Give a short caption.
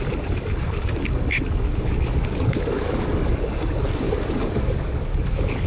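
Wind buffeting the microphone in a steady low rumble, with a few faint clicks as a knife cuts bait on the rock.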